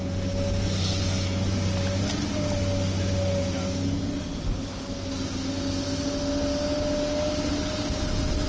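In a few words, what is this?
excavator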